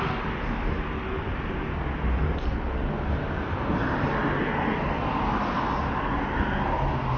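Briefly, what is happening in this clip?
City street traffic: the steady hum of cars on the avenue.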